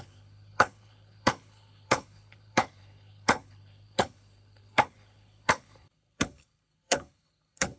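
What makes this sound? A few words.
machete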